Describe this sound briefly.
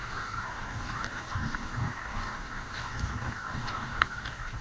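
Paddle strokes splashing and dipping in the water alongside an inflatable kayak, with water washing against the hull and several sharp knocks scattered through.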